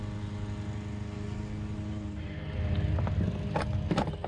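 An engine running steadily with an even low hum. In the second half there are a few sharp knocks and clicks.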